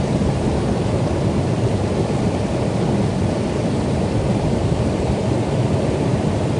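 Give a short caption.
A mountain stream rushing and splashing over a small rocky cascade.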